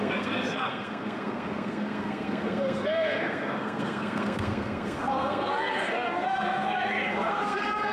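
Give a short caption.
Voices calling out in bursts during a wrestling bout, over a steady low hum.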